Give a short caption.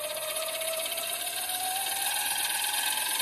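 Microlux 7x16 variable-speed mini lathe spinning up under its speed knob.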